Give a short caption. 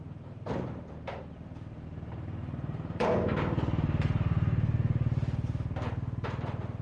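Scattered sharp knocks and clanks.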